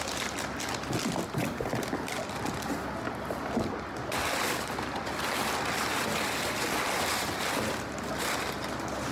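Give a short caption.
Cardboard boxes and packaging being handled while unpacking: irregular rustling, scraping and crinkling, with scattered sharp taps and knocks.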